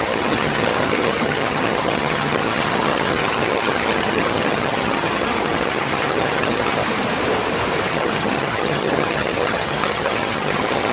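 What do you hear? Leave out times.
Pond water rushing steadily through a breach cut in a beaver dam, pouring out in a foaming torrent as the flooded pond drains.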